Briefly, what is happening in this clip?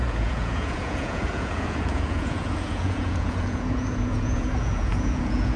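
City street traffic: a steady rumble of engines and tyres.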